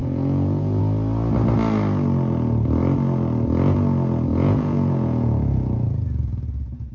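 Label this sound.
motorcycle exhaust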